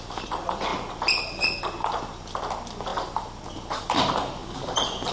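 Table tennis rally: the ball clicking irregularly off bats and table, with one harder hit about four seconds in. A few short, high squeaks sound in between.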